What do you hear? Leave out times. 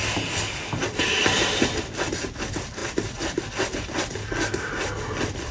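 Boar-bristle shaving brush working shaving-soap lather onto a stubbled face: faint, continuous bristly rubbing.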